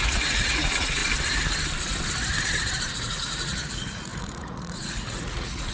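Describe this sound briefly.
Spinning reel being cranked with a clicking, ratcheting sound while a hooked fish pulls the rod over. It is wound in spells with several short pauses.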